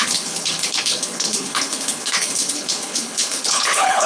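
Whole spices (fennel seeds, cinnamon, cloves, cardamom, bay leaf) sizzling in hot oil in an aluminium kadai, with sharp crackles and pops throughout as they fry and release their aroma. A perforated ladle stirs them, and there is a brief squeaky scrape near the end.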